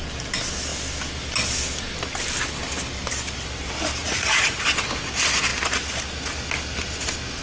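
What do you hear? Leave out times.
Paper cardstock being handled on a craft mat: a few sharp taps and a soft rustle of paper as a card is slid into a folded paper envelope, over a faint low hum.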